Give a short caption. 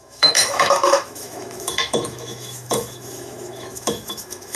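Gas blowtorch burning with a steady hiss, heating the vice jaw around a seized broken stud to loosen it.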